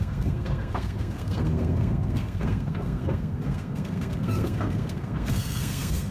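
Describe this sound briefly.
Train ride behind a Ruston 165DS diesel shunter: the locomotive's engine runs with a steady low rumble and wheels clicking over the rails.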